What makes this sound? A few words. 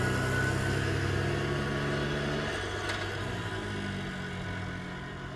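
vehicle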